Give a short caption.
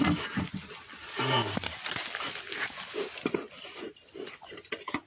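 Bee smoker's bellows being squeezed by hand.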